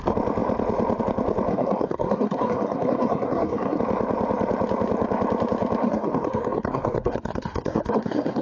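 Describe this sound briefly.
A small engine running with a steady drone, mixed with a rapid stream of sharp pops from paintball markers firing.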